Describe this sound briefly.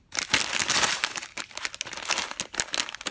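Strip of thin clear plastic bags holding diamond-painting crystal drills crinkling as it is handled, in bursts with short pauses.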